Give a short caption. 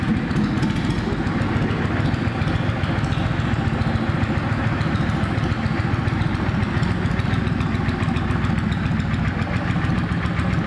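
2007 Yamaha V Star 650 Classic's air-cooled V-twin idling steadily through aftermarket shorty exhaust pipes.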